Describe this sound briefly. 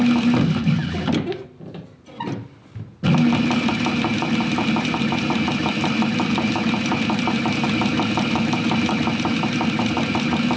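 Servo-driven Techsew 2750 Pro cylinder-arm leather sewing machine stitching leather at a steady fast pace with a hum under the rapid needle strokes. It runs in long stretches broken by short stop-and-start bursts, as it stops to turn or reposition the leather.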